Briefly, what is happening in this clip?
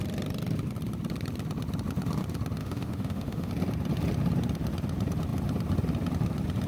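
Minibike engine running steadily.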